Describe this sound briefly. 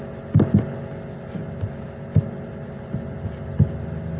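Scattered soft mouse clicks, about a dozen at irregular intervals, picked up by a laptop's built-in microphone over a faint steady electrical hum.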